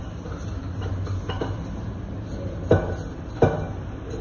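A metal utensil stirring sliced onions and green chillies in a stainless steel pan, with a few sharp clinks of metal on metal at irregular intervals.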